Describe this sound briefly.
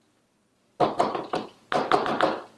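A spatula knocking and scraping against a stainless steel mixing bowl in two quick clusters of taps while the last of the batter is worked out.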